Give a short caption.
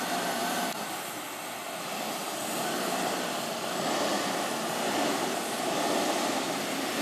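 Sterling Acterra garbage truck's diesel engine running as the truck moves slowly past, a steady mechanical noise that grows louder as it comes close.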